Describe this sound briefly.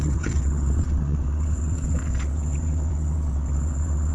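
A small engine running steadily, a low even drone, with a high-pitched insect buzz coming and going above it.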